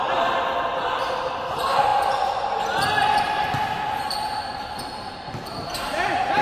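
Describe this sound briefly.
Futsal ball being kicked and bouncing on a wooden indoor court, the impacts echoing in a large hall, with players' voices calling out over the play.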